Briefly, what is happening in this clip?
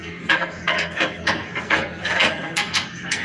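Hand-operated chain pulley hoist being worked on a steel lifting frame.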